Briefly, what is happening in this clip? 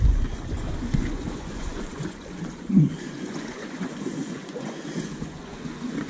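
Wind buffeting the microphone.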